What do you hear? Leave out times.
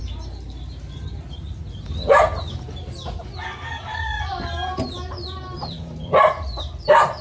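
Bantam chickens calling.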